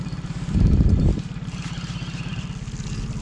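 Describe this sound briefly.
Boat outboard motor running steadily at trolling speed, a low, evenly pulsing engine note.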